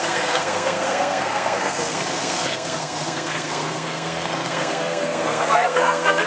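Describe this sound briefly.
Engines of several small race cars revving up and down as they race, their pitch rising and falling with acceleration and braking.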